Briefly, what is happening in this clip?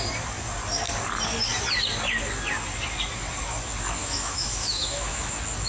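Outdoor pondside ambience: birds calling in many short, falling chirps over a steady, high, pulsing insect drone. A few sharp clicks.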